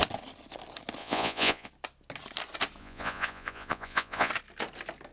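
Crinkling and crackling of a clear plastic blister pack on a Hot Wheels card as it is handled, a run of irregular crackles with a brief pause about one and a half seconds in.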